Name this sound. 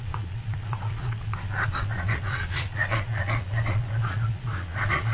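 dog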